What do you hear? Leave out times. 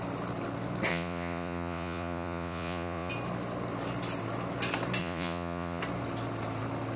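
Kubota K008-3 mini excavator's small three-cylinder diesel running steadily under hydraulic load while the bucket digs out bushes.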